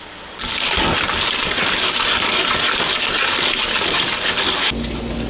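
A spoon stirs browning ground beef in a stainless steel stockpot: crackling and many small metal clinks and scrapes against the pot, with one sharp knock about half a second in. It cuts off shortly before the end.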